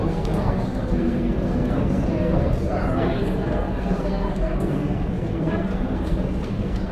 A trial of the now discontinued Sennheiser Ambeo Smart Headsets. I acquired these on Amazon for a very low price. They are not great. They have an intermittent crackle on the right channel and all the features except record are missing on my iphone 6s. For dynamic omnis the mics are not bad. Listen with headphones and see what you think.